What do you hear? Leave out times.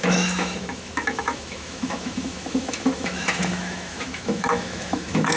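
A metal hand tool clinking and scraping against the sheet-metal squirrel-cage blower wheel and housing of a furnace, in irregular knocks and rattles.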